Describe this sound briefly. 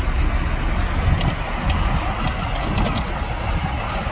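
Heavy construction machinery working: a steady, loud engine rumble with a few faint clicks over it.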